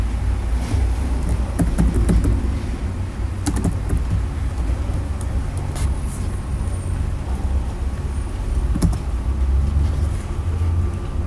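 Low, steady rumble of trucks and vans going by on a road outside, with a few sharp keyboard clicks.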